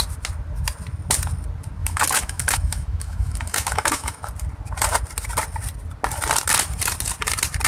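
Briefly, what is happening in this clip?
The thin lid of a small plastic bait cup crinkles and crackles as it is peeled open by hand.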